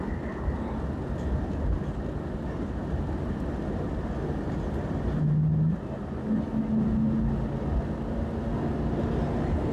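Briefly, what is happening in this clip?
Steady road, wind and engine noise inside a 1964 Ford Thunderbird convertible with a 390 V8, cruising at about 70 mph.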